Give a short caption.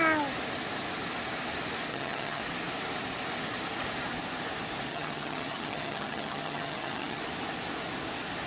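Shallow stream water running steadily over stones, with a small waterfall.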